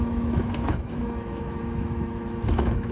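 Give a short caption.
Mack MRU garbage truck's rear-loader packer running.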